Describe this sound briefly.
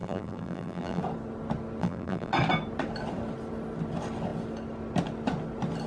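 Wire balloon whisk folding meringue into chiffon cake batter in a glass bowl: irregular clinks and taps of the wires against the glass, with soft swishing of the batter.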